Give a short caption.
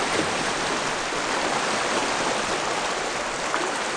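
Shallow river rapids rushing over rocks in a steady wash of water, with splashing from legs wading through the current while a canoe is hauled upstream.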